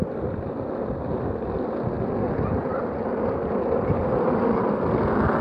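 Steady rushing wind noise on a phone microphone that is moving down the street, slowly growing louder.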